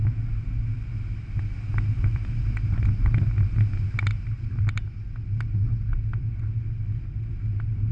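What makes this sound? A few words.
car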